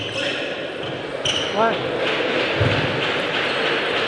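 Celluloid-style table tennis ball bouncing in short sharp clicks as a player readies his serve, in a large hall with a steady room murmur. A brief squeak, from a shoe on the court floor, comes about two seconds in.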